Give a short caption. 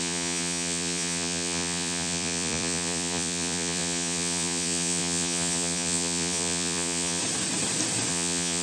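CNC oxy-fuel cutting torch blowing a steady hiss as its oxygen jet burns a kerf through thick steel plate.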